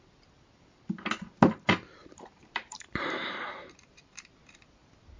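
Hard plastic parts of a toy robot figure and its upgrade kit being handled and forced together: a run of sharp clicks and snaps, the loudest just under one and a half seconds in, then a short scraping rub a little past two and a half seconds in.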